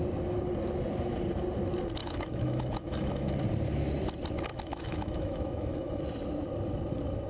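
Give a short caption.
Wind rushing over a bicycle-mounted camera's microphone and road noise while riding along a road, with a motor vehicle's engine humming.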